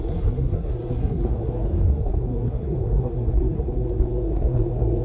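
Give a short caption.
Wind buffeting a bicycle-mounted camera's microphone while riding.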